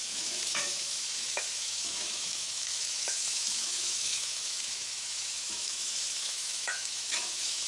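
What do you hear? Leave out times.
Fajita meat and sliced peppers and onions sizzling steadily on a hot flat-top griddle, with sharp clicks and scrapes of a metal spatula and tongs as the beef is lifted off and the vegetables are tossed.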